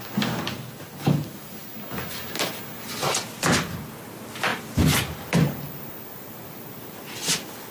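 A run of about ten separate soft knocks and thumps, spaced unevenly, the loudest about three and a half seconds in: a person climbing a ladder and moving about on a wooden floor and step.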